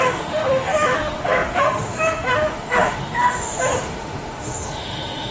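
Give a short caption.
A pack of beagles baying as they run a rabbit's trail.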